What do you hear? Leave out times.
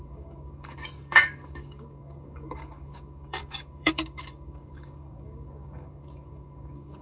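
Scattered light clinks and knocks of dishes and a metal rice pot being handled at a table.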